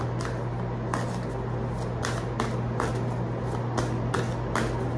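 A deck of goddess oracle cards being shuffled by hand: a string of short, irregular card snaps, roughly every half second to a second, over a steady low hum.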